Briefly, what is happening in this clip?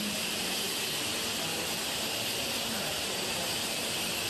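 Steady hiss of live-steam garden railway locomotives in steam.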